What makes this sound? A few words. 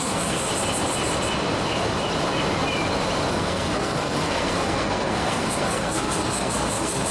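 insect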